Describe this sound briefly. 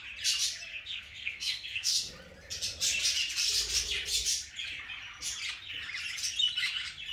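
A flock of budgerigars chattering and warbling without pause, a dense run of many short, rapid chirps.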